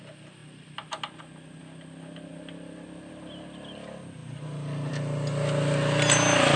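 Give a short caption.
Scattered metal clicks and clinks of a hand tool working the caliper bolts of a motorcycle's front disc brake.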